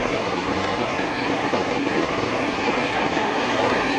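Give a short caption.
Madrid Metro Line 9 train running through a tunnel, heard from inside the car: loud, steady wheel-on-rail running noise with a faint steady whine.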